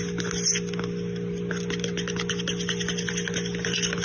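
Metal blade stirring two-part epoxy in a plastic mixing cup and scraping its sides: faint, quick, irregular ticks and scrapes, with one louder click under a second in. A faint steady hum runs underneath.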